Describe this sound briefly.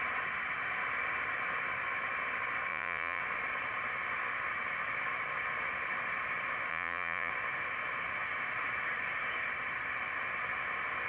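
Shortwave static from a software-defined radio receiver in AM mode, tuned around 10 MHz: a steady hiss.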